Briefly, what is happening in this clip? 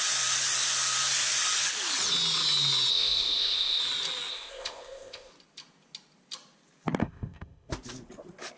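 Metal-shop power tools.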